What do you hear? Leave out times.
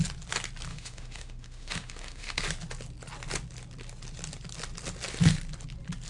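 Foil trading-card pack wrappers crinkling and tearing as packs are opened by hand, in irregular rustling crackles.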